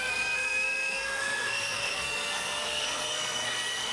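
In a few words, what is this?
gas turbine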